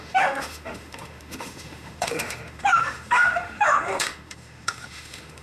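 Pit bull terriers barking in short, loud barks: two near the start, then a quick run of about five after a pause, excited as their food is brought to them.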